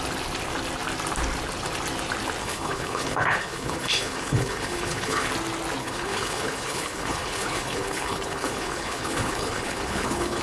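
Wooden spoon stirring rice through a pot of simmering banga (palm-nut) sauce: wet stirring and bubbling, with a few sharp knocks of the spoon against the pot about three and a half seconds in.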